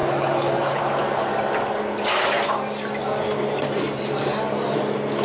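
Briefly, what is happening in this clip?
Water running in the plugged kitchen sink's plumbing, a steady rush over a low hum.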